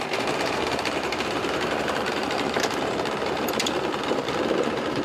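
Outboard motor running steadily with a fast, even chatter, pushing a small metal boat away from the bank.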